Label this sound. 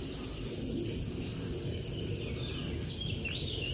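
insects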